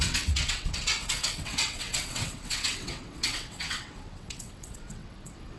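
Fingers patting and dabbing a mashed-avocado face mask onto the skin: faint, irregular soft pats, frequent for the first four seconds, then thinning to a few small ticks.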